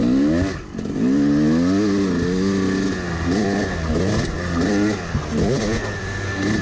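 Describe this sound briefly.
Yamaha YZ250 two-stroke dirt bike engine being ridden hard, revving up and falling back again and again as the throttle is opened and closed.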